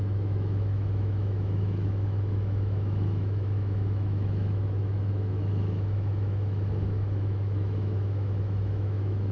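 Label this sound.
hum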